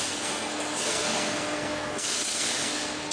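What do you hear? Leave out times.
Loud workshop machinery noise.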